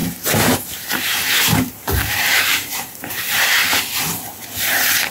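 Drying glove rubbing over a wet cat's fur: faint, repeated swishing strokes, about one a second.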